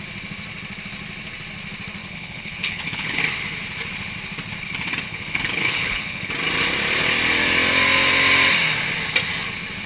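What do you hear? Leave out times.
Knocks and rubbing on a helmet-mounted camera as it is handled.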